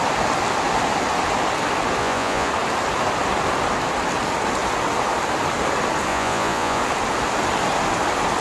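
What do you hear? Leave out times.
Rain falling steadily and evenly for the whole stretch, hitting an umbrella held overhead and the wet paved street.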